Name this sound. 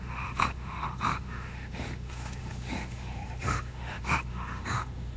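dog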